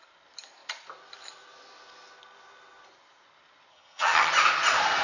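2015 Honda CB500F being started: a few clicks as the ignition key is turned, and a faint whir from the fuel pump priming for about two seconds. About three and a half seconds in, the starter cranks briefly, and the 471 cc parallel-twin engine catches and settles into a steady idle.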